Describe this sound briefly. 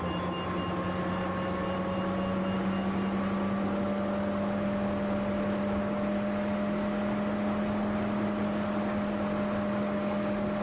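Hughes 500-type turbine helicopter heard from inside the cabin, loud and steady.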